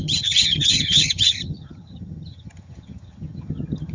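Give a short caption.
Eagles calling at the nest.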